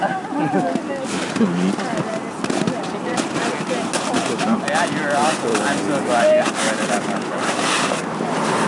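Indistinct talk from a few people, words not made out, with scattered short clicks and rustles throughout.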